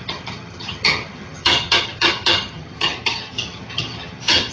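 Metal spoon clinking against a ceramic bowl while stirring a wet mix of falafel dough and egg: irregular taps, a few every second, two of them louder.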